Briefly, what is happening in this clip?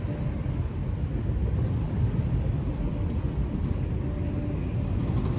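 Busy road traffic.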